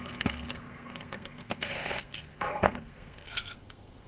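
Light clicks and rattles of the plastic steering wheel trim and its small screws being handled as a ball-end Torx driver backs out the last screws and the lower trim comes apart from the upper trim, with a brief scrape about two seconds in.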